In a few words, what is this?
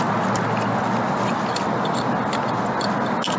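cable tensioner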